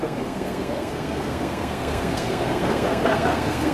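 Steady low hum and room noise of a live club stage with faint crowd chatter, the band not yet playing.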